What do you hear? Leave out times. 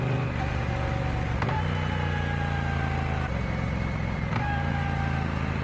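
Triumph Speed Twin 900's parallel-twin engine running under way, heard from the rider's seat.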